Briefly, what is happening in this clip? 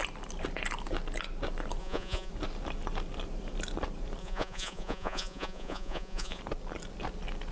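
A person chewing and crunching crisp food close to a clip-on microphone, with a dense, irregular run of crunches and crackles.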